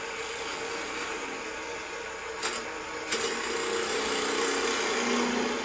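Wood lathe running with a gouge cutting a small bevel into the end of a spinning green-wood twig pot, to give the drill bit a place to start. A steady motor hum under the cutting hiss, two sharp ticks about two and a half seconds in as the tool bites, then the cut grows louder and rougher until just before the end.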